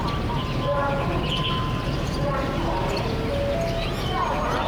Small village, the sound of birds
Zoom H2n MS +XY
Shuilin Township, 雲151鄉道, 18 February 2015, 08:45